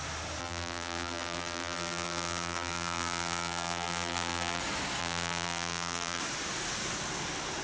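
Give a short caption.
Articulated diesel lorries with refrigerated trailers driving slowly past and turning, engines running steadily under tyre and traffic noise.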